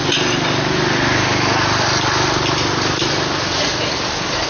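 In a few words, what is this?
vehicle engine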